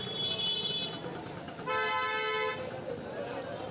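Vehicle horn honking twice, a fainter toot about half a second in and a louder one about two seconds in, each under a second long, over steady street hubbub.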